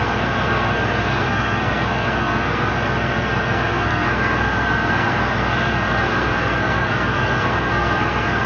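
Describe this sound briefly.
Diesel engines of a Navy landing craft utility (LCU) running steadily under way, a loud low drone with a deep hum.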